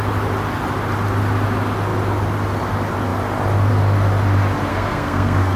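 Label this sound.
road traffic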